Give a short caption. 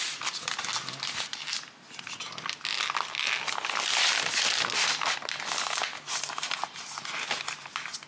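Butcher paper crinkling and rustling in irregular bursts as it is folded and pressed down by hand around a wrapped brisket.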